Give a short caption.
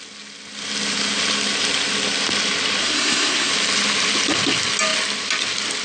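Chicken pieces sizzling in an aluminium pot while a metal spoon stirs them, with scattered clinks of the spoon against the pot.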